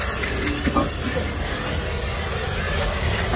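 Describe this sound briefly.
Gas torch flame hissing steadily as it heats the inner race of a large spherical roller bearing on a jaw crusher's eccentric shaft, to expand the race and loosen it on the shaft.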